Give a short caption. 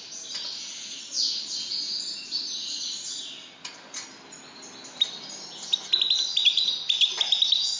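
European goldfinch singing.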